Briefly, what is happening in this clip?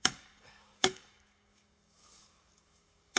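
A felling wedge being driven into the cut of a tree that has settled back, struck again and again with a hammer or axe: about eighteen sharp blows in four bunches, each with a short ring.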